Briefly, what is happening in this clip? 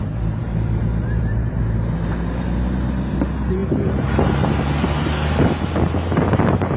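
A car engine runs steadily while driving.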